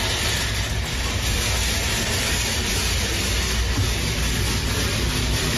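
Steady, even hiss over a low rumble: the background noise of a crowded shop.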